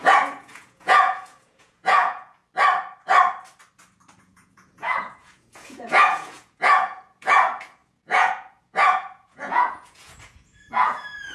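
Shiba Inu puppy barking, a string of short high yaps about one to two a second with a brief pause partway through. Near the end comes a short, high, slightly falling whine.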